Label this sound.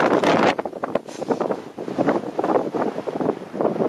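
wind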